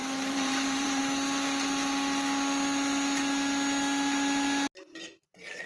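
Electric mixer-grinder (mixie) running at full speed, grinding a dry-roasted spice masala in its steel jar: a loud, steady whine that cuts off suddenly about four and a half seconds in.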